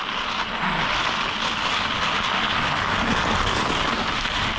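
Steady rushing noise of a mountain bike on studded winter tyres rolling over snow, growing a little louder as it goes.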